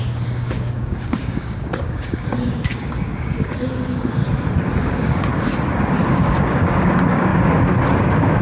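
Road traffic in a concrete road underpass: a car's tyre and engine noise growing steadily louder over the second half as it approaches. A few light ticks sound throughout.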